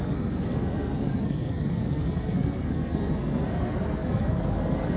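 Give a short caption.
Steady aircraft engine noise heard from on board, a deep even rumble with no distinct events.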